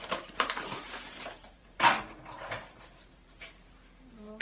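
Granulated sugar scooped with a cup from a paper sugar bag and poured into a plastic basin, with the paper rustling. Irregular rustles and pours, the loudest a sudden rush about halfway through.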